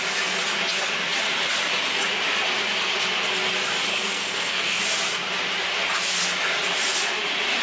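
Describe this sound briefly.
A steady mechanical hum with hiss.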